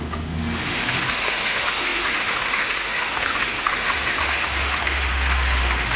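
Food deep-frying in a wok of hot oil: a dense, steady sizzle full of fine crackles that swells about half a second in, with a low rumble in the second half.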